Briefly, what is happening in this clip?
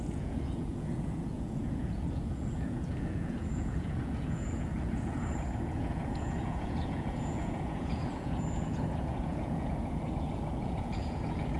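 Waterbirds calling on a lake.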